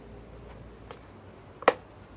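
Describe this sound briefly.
Plastic hair dryer housing being handled and its halves pressed back together: a few sharp clicks and knocks.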